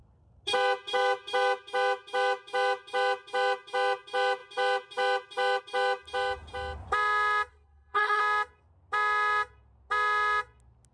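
Range Rover Velar's alarm going off through its horn. It honks in rapid short pulses, about three a second, for about six seconds, then switches to four longer honks about a second apart.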